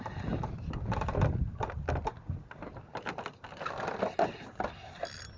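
Irregular clicks and knocks with rustling between them, the sharpest knock about four seconds in.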